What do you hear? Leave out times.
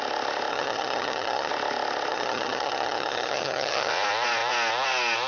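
Vintage Sears D-49 80cc two-stroke chainsaw running on a chainsaw mill, cutting through a log.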